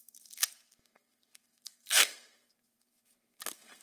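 Strips of tape ripped off a patterned roll: a short rip about half a second in, a louder, longer rip about two seconds in, and another near the end, with hands handling the tape between.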